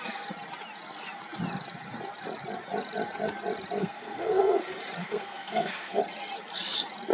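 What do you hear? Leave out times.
Outdoor wildlife sound with no voice: scattered small clicks and rustles over a faint steady hum.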